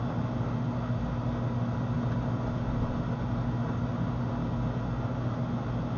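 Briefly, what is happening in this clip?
Steady low machine hum at a constant pitch.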